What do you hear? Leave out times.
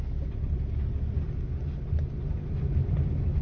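Steady low engine and road rumble heard from inside a moving car.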